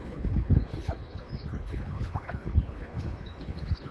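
Gusty wind buffeting the microphone in irregular low rumbles, with a few short, thin, high squeaks about a second in and again around two and a half seconds.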